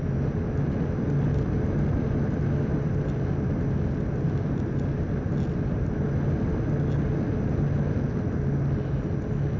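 Electric radio-controlled model airplane heard from its own onboard camera in flight: a steady rush of wind and propeller noise, with a low motor hum and a thin high whine that hold steady throughout.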